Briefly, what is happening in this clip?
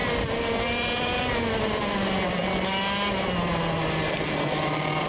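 125cc two-stroke TaG kart engine heard onboard, running at a steady low idle.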